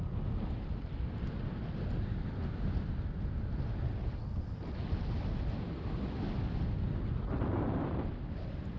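Strong wind buffeting the microphone of a bike-mounted camera while riding at about 18 mph: a loud, steady low rumble, with a stronger gust a little before eight seconds in.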